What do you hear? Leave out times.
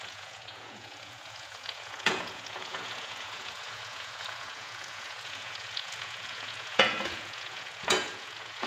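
Vegetables and Schezwan chutney sizzling in a hot steel wok as cooked rice is tipped in and mixed.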